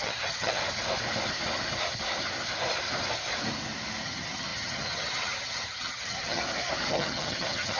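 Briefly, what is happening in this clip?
High-pressure washer spraying water onto a truck, a steady spray that runs without a break.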